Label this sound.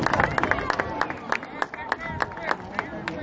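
clapping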